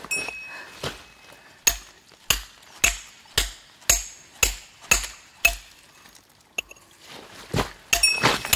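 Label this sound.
hammer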